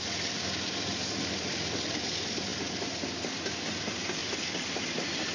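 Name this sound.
freight train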